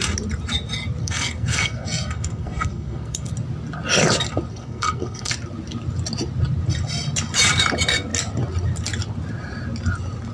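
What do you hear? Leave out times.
Eating with the hands from steel dishes: scattered clinks and taps of the steel bowl and spoon against the steel plate, with soft squishing and chewing of idli dipped in sambar and coconut chutney.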